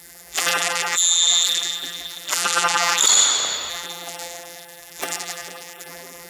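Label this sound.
badminton racket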